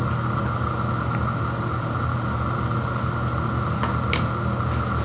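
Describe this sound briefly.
Steady low machine hum, with a few faint clicks as thin sandwich cookies are handled.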